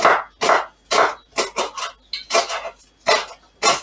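Kitchen knife coarsely chopping green garlic on a wooden cutting board: a quick, uneven run of knocks, about two or three a second.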